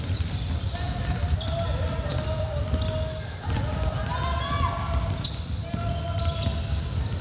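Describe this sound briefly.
Sound of a basketball game in a large gym: a ball bouncing on the hardwood court under players' calls and shouts, all echoing in the hall.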